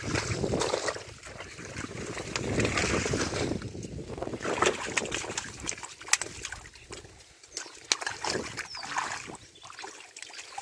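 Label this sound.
water splashing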